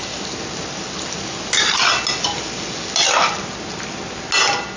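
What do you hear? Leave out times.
Metal spatula stirring and scraping chicken pieces in a steel karahi.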